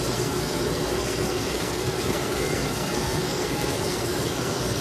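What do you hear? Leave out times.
Melted butter sizzling steadily in a hot skillet as pancake batter is poured in, over a faint steady hum.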